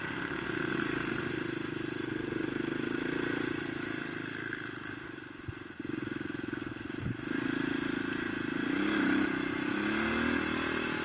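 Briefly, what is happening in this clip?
Dirt bike engine running while being ridden, revving up and down with the throttle.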